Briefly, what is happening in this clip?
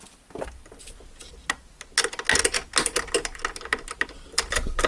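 Hand socket ratchet clicking as a 10 mm bolt is run down to fasten the catch can's bracket to the radiator mount, with light metallic clinks of the bracket and bolt being handled and lined up first.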